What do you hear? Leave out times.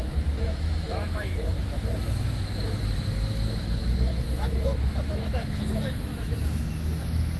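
Steady low rumble of a vehicle engine running nearby, with indistinct voices talking in the background.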